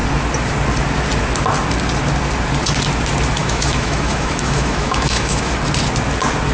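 A few faint, short clicks and taps of small objects being handled on a wooden tabletop, over a low steady hum.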